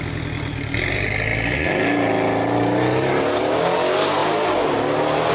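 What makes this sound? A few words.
car exhaust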